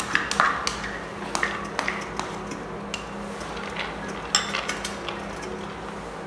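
A spoon scraping and tapping as soaked, hulled mung beans are spread in an electric rice cooker's steamer basket, with clinks of a porcelain bowl set down on a metal tray. The clicks are scattered and thickest in the first second, with the loudest clink about four and a half seconds in.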